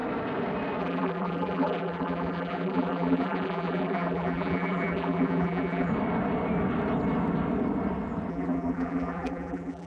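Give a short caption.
Airbus A320 jet engines at takeoff climb power, loud.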